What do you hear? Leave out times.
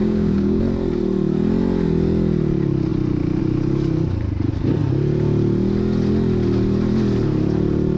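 250cc Crossfire dirt bike engine pulling along a rough off-road trail.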